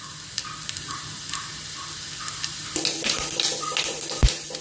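Mustard seeds and urad dal frying in hot oil: a faint sizzle, then from about three seconds in the mustard seeds begin popping in quick, sharp crackles, one pop louder than the rest near the end. This is the seeds spluttering, the sign that the tempering oil is hot enough.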